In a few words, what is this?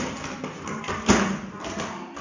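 taps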